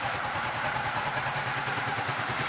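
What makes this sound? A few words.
motorcycle engine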